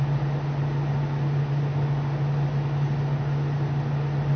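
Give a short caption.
A steady low electrical hum with a faint hiss over it, unchanging throughout.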